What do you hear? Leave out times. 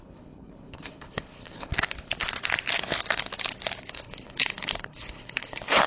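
Plastic crinkling and crackling as a trading card and its clear plastic packaging are handled, with a few light clicks first.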